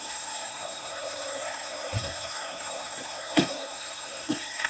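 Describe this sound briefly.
Pot of fish soup boiling on the stove: a steady bubbling hiss with a few soft pops now and then.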